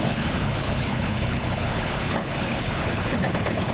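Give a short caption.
Single-engine piston light aircraft's engine and propeller running steadily and loudly, a constant low engine note under heavy rushing noise.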